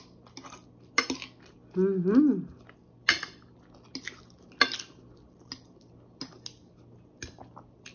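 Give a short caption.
Metal fork clinking and scraping against a plate while twirling and lifting spaghetti.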